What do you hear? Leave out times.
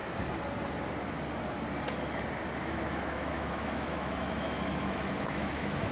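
Steady hum of road traffic, with a faint engine drone and a few light clicks.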